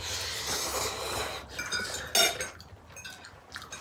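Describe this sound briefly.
Metal forks scraping and clinking on plates and bowls as two people eat noodles.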